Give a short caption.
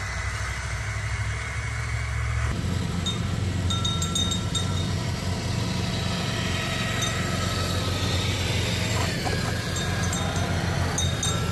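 A vehicle running with a steady low rumble.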